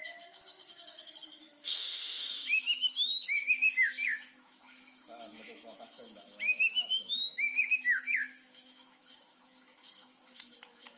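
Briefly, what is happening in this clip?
White-rumped shama singing.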